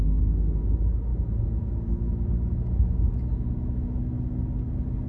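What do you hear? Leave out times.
Car engine and road rumble while driving. The engine note slowly rises and falls.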